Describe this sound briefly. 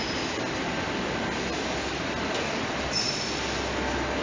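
A beer bottling and labelling line running.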